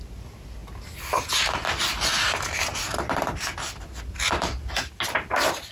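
Paper pages of a picture book rustling and rubbing as they are handled and turned: a run of soft scrapes and rustles that starts about half a second in and dies away near the end.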